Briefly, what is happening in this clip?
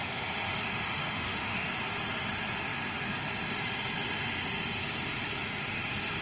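Boeing 737-400's CFM56-3 turbofan engines running at taxi power as the airliner moves along the taxiway.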